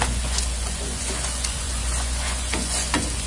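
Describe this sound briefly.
Potato pancakes sizzling steadily in oil in a frying pan, with scattered short clicks of a spatula and utensil against the pan as they are turned and pressed.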